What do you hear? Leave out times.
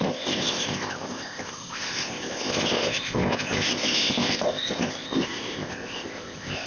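Two radio-controlled monster trucks racing side by side over dirt, starting suddenly, their motors and gears giving a steady high-pitched whine.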